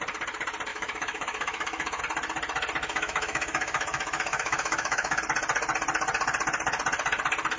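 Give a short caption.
An engine running with a knocking, chugging rhythm, as a tractor sounds under work.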